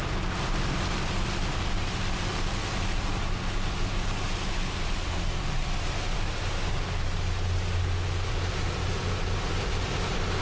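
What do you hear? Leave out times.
Steady drone of a vehicle driving on a highway in heavy rain, heard from inside: a low engine and tyre hum under a constant hiss of rain and spray off the wet road.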